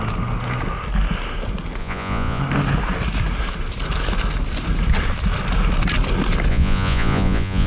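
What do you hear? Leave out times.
Mountain bike ridden along a dirt singletrack: wind rumbling on the microphone, tyres rolling over dirt and leaf litter, and the bike knocking and rattling over bumps throughout.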